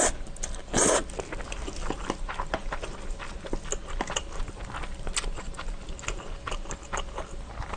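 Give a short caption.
Close-miked eating of spicy stir-fried ramen noodles: slurping and chewing with many small wet mouth clicks, and a few louder moments spread through.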